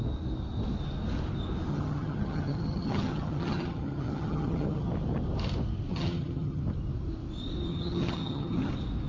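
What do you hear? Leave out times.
Hong Kong double-decker tram running along its track with a steady rumble.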